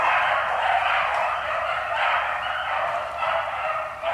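A pack of hounds in full cry, many dogs baying and yelping together without a break as they run a hare's track, swelling and dipping as they go.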